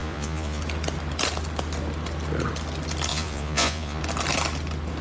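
Scattered crinkling and rustling of plastic and foil wrapping as trading-card blaster boxes and packs are handled and opened, with a few sharper crackles, over a steady low hum.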